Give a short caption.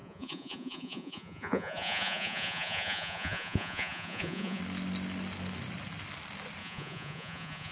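Fish in a thick tomato sauce simmering and sizzling in a stainless steel wok.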